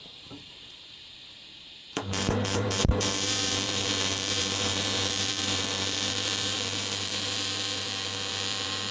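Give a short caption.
AC TIG welding arc from an R-Tech TIG261 AC/DC inverter welder on a cast aluminium crankcase.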